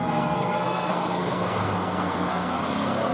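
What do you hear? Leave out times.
Modified street cars' engines revving hard and passing on a race track, rising and falling in pitch.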